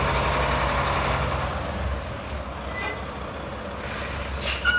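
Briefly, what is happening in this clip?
A 2011 Mack CXN truck tractor's diesel engine running.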